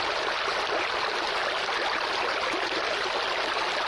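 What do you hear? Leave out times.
Running water of a natural stream: a steady, unbroken babbling rush, with fine splashing detail and little deep rumble.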